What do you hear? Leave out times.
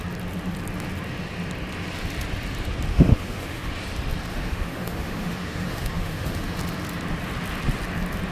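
Blizzard wind rushing and buffeting the camera microphone, with heavy low rumbling gusts.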